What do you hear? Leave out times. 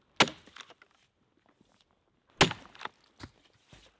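Axe chopping into wood: a few lighter knocks.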